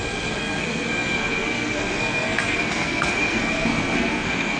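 Athens Metro second-generation electric train pulling out of an underground station: a steady rumble of wheels on rails with a steady high electric whine over it. A few sharp clicks come about halfway through.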